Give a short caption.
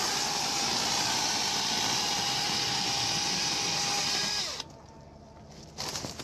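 Electric pruning saw cutting plum tree branches in five runs: three long cuts and two short bursts. The motor whine rises as each run starts and winds down as it stops.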